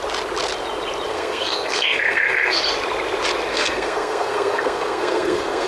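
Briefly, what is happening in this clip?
Streamside ambience: birds chirping over a steady rush of running water.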